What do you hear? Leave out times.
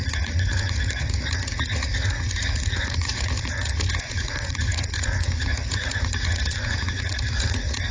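Wood fire crackling, with many small irregular pops and snaps over a steady low rumble.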